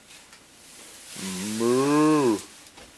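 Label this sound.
calf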